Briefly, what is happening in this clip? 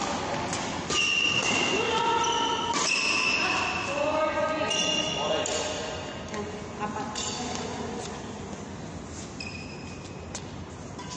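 Badminton doubles rally in an echoing sports hall: sharp racket strikes on the shuttlecock and shoes squeaking on the court mat.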